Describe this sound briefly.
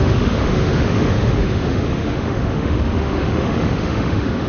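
Ocean surf washing against the rocks of a jetty, with wind buffeting the microphone.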